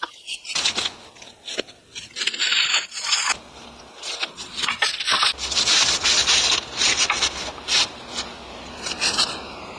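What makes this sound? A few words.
wood knocking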